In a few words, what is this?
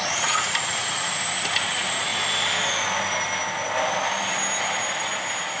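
machine whine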